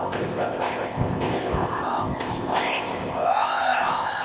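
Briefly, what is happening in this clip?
A squash rally.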